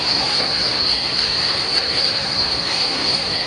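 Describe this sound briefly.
Crickets chirping in a continuous high, pulsing trill over a steady background hiss with a few faint scattered ticks.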